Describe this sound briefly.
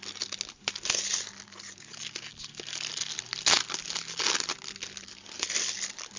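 Trading-card pack wrappers being torn open and crumpled by hand, a busy run of crinkling, crackling and tearing.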